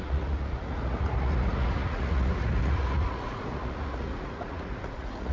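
City street ambience with wind buffeting the microphone in low rumbling gusts, over a steady wash of distant traffic.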